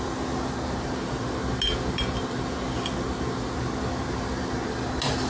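A metal slotted spoon clinks against a saucepan and a ceramic plate as a peach is lifted and set down. There are a few sharp clinks: the loudest comes about one and a half seconds in and a pair comes near the end, over a steady low hum.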